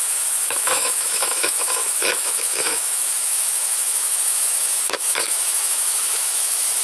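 Steady high-pitched insect chorus, with a few light clicks; the sharpest two come about four and a half seconds in.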